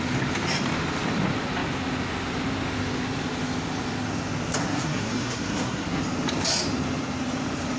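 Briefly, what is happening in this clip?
Crawler excavator's diesel engine running steadily, with scattered clanks and knocks of steel parts as its boom and bucket are worked.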